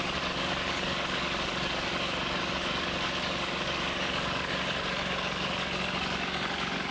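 Small diesel engine driving an irrigation water pump, running steadily at a constant speed.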